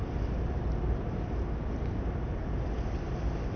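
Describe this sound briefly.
Steady wind noise on the microphone over a deep low rumble, with a faint steady machinery hum, as on the open deck of a ship.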